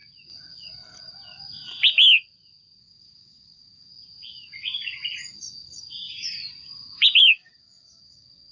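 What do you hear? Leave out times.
Female red-whiskered bulbul calling.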